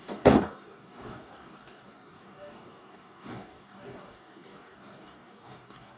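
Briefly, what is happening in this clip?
Handling noise from a clothes iron being worked over fabric: mostly quiet.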